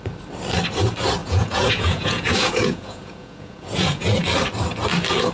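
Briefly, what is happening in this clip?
Serrated bread knife sawing through the crust and crumb of a wholemeal loaf: quiet rasping back-and-forth strokes in several bursts.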